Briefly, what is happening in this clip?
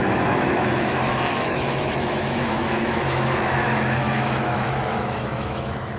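A pack of street stock race cars running hard around an oval track, a dense continuous engine noise that rises and falls as the field passes.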